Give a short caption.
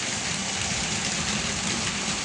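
Several motorised Plarail Advance toy Shinkansen trains running on plastic track: a steady whirring hiss that swells and fades.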